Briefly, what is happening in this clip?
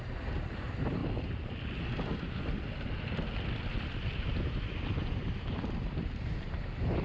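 Wind buffeting the microphone of a camera on a mountain bike ridden fast downhill: a loud, steady rushing rumble.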